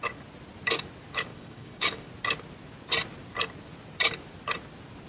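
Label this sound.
clock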